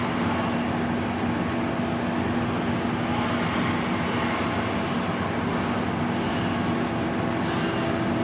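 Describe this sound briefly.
Ship's machinery running during post-repair testing: a steady drone with a constant low hum that does not change.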